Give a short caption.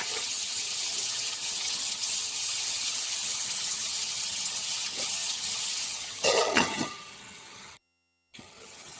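Chopped onions frying in hot oil in a kadai: a steady sizzle, with a spatula scraping and knocking against the pan now and then.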